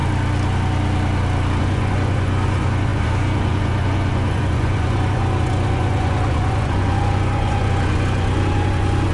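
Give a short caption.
Massey Ferguson 4WD tractor's diesel engine running steadily, heard from the driver's seat while the tractor works a field.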